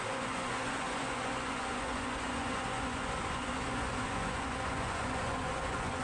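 Steady hum and low rumble of an LRT Line 2 electric light-rail train at the platform, with a few fixed-pitch tones in the hum; the train is starting to pull out.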